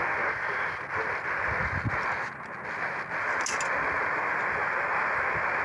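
Steady hiss of radio static from a portable radio receiver tuned to a weak broadcast, muffled with no high end, broken by a few low knocks and a sharp click a little past halfway.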